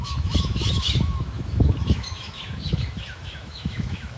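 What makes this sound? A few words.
wind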